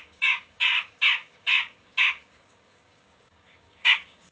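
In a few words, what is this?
bulbul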